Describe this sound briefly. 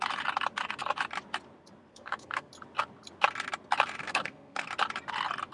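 Typing on a computer keyboard: quick runs of keystrokes broken by a few short pauses.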